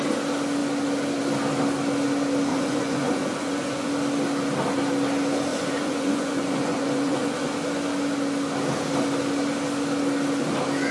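Steady mechanical hum with one constant low tone, from an appliance or motor running in the background.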